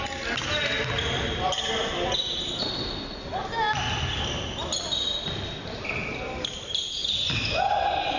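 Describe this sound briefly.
Basketball game sounds in a large gym hall: a ball bouncing on the hardwood floor and sneakers squeaking, with players' voices in the echoing room.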